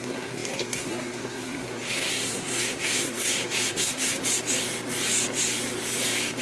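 Hand rubbing back and forth over a knife-sheath blank of tooling leather: a faint dry scrubbing that starts about one and a half seconds in and goes on in quick strokes, about two to three a second.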